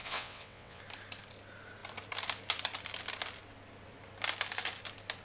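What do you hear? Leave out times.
Dry orchid roots and gritty potting medium crackling and clicking as a root ball is worked loose by hand from a plastic pot, in irregular bunches of sharp little clicks and rustles.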